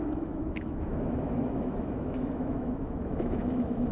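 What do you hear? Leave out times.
Steady engine drone with a low rumble underneath, its hum wavering slightly in pitch, and a few light clicks over it.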